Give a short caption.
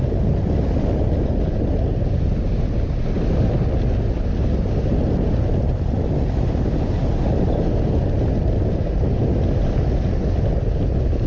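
Steady, loud wind rush from the airflow buffeting the microphone of a camera mounted on a hang glider in flight, mostly a low rumble.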